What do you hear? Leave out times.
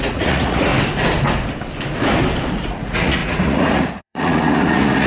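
Plywood factory machinery running with a dense, rattling mechanical noise.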